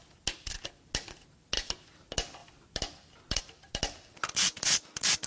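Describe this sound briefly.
Hand ratchet clicking as it works the cam cap bolts on a Toyota 2UZ-FE cylinder head loose.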